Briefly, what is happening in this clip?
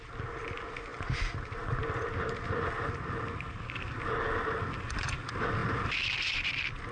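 Mountain bike rolling down a loose gravel track, heard from a helmet-mounted action camera: tyres crunching on the gravel with frequent clicks and rattles over bumps, and wind on the microphone.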